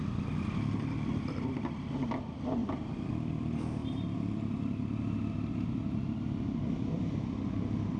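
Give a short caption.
Suzuki GSX-R1000 inline-four sport bike engine slowing down through the gears with wind rush. In each gear the pitch falls, and it jumps up at each of three downshifts.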